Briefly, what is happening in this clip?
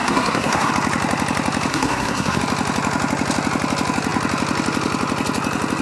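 Single-cylinder diesel engine of a two-wheel walking tractor running steadily under load as it ploughs a flooded rice paddy, with a fast, even beat.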